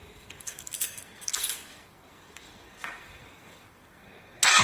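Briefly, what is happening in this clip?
A few light clicks.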